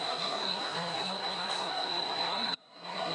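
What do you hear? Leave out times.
Rice crust snack extruder running.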